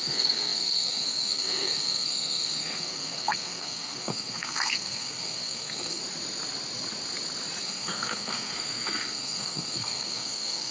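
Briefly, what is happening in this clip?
Late-summer insect chorus of crickets, a steady high-pitched trilling.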